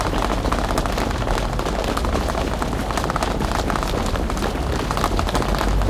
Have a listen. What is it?
ambience, railway station, city, Voronezh
Suitcases are moving (rolling) down the platform
Voronezh main rail-way terminal